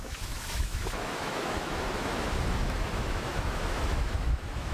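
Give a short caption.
Ocean surf rushing into a sea cave and washing over rocks, with heavy wind buffeting on the microphone.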